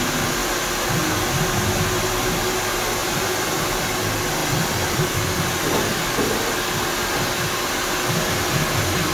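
Handheld hair dryer blowing steadily while hair is blow-dried: a constant rush of air with a faint steady motor hum.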